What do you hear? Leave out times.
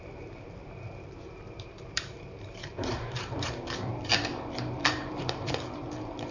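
Soup simmering in a pot, with a steady bubbling underneath.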